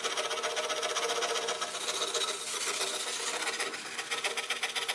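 DeWalt scroll saw running, its fine blade stroking rapidly up and down as it cuts through thin wood, with a fast, even stroke rhythm.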